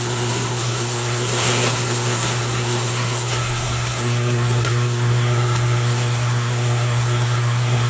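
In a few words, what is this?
kitchen appliance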